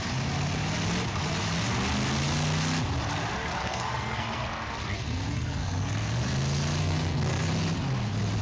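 V8 demolition derby cars revving hard as they push and ram one another, engine pitch rising and falling again and again, with wheels spinning in mud.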